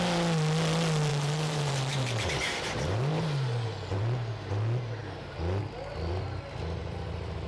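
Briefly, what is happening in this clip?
Diesel 4WD pickup truck engine at full throttle pulling a sled.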